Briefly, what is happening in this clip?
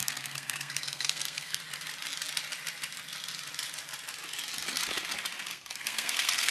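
Model diesel locomotive running on sectional track.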